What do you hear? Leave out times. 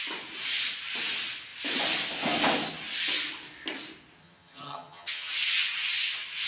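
Hand sanding of a plaster ceiling.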